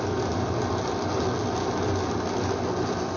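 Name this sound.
blender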